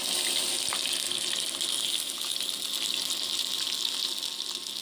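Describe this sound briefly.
Chopped garlic sizzling steadily in hot oil in a frying pan.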